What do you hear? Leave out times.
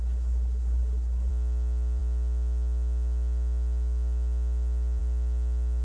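Steady electrical mains hum, a low buzz with its overtones that holds one pitch throughout with nothing else heard: the sign that the microphone's sound has dropped out, leaving only hum on the audio line.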